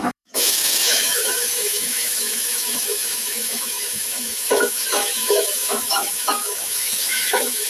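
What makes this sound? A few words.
frying food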